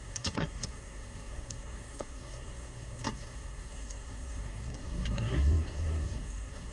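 Sharp metallic clicks as piston rings are spread and fitted onto an air-compressor piston by hand, with the loudest pair of clicks about half a second in and another near the middle. A low rumble comes between about five and six seconds in.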